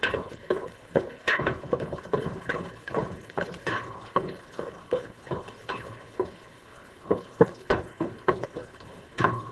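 Chopped garlic frying in oil in a stainless steel pot, stirred with a spoon that scrapes and knocks against the pot again and again, a few strokes a second, over a light sizzle. A few knocks near the end are louder and ring briefly.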